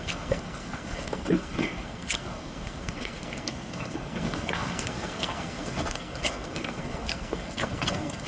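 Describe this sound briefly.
Eating sounds: a fork clicking and scraping in a cake box as chocolate cake is scooped out, with chewing and mouth sounds between. It is a string of irregular small sharp clicks and taps.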